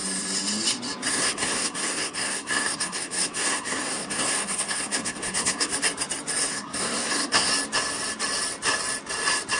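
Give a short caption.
Long hand-held turning tool cutting into a large log spinning on a wood lathe: a dense, continuous scraping rasp as shavings are peeled off, broken by a few brief pauses when the tool eases off, where the lathe motor's low steady hum shows through.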